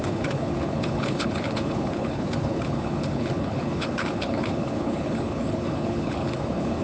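Steady low motor hum, with faint wet clicks and smacks of cats eating from a tray and licking, in two clusters in the first half.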